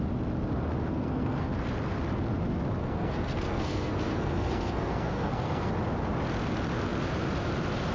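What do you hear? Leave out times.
A manual-transmission V8 at full throttle in a highway roll race, its note climbing through the gears under heavy wind rush.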